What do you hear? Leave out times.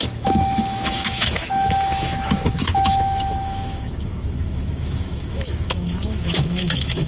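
A car's warning chime.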